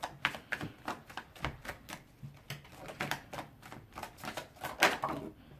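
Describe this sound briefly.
Tarot deck being shuffled by hand: an irregular run of quick card snaps and clicks.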